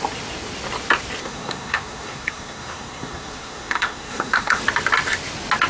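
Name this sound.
model car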